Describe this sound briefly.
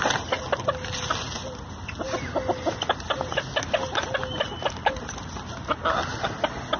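Bantam chickens pecking and tearing at a heap of fresh-cut grass: rapid sharp beak pecks with rustling.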